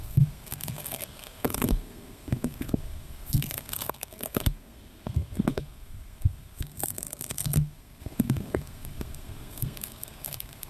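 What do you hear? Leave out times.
Stickers being pressed onto and peeled off a microphone right at its capsule: irregular crackles and clicks, low handling thumps on the mic body, and a few brief longer stretches of peeling noise.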